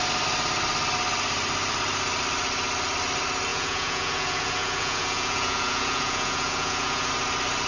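Truck's diesel engine running steadily, heard from inside the cab.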